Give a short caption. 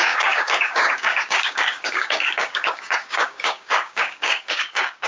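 Audience applauding.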